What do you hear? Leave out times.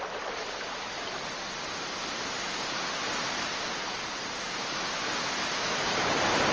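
Running water: a steady rushing hiss of a stream.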